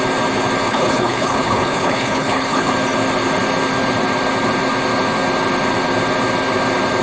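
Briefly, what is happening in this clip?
Steady fan hum and hiss with a faint constant whine, unchanging throughout.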